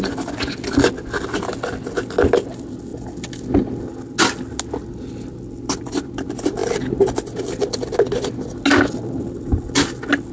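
Small knife cutting into raw bell peppers to core them around the stem: faint, irregular, sharp crisp cuts and clicks, several seconds apart.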